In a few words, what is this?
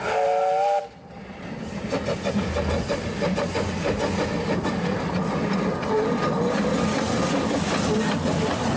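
steam locomotive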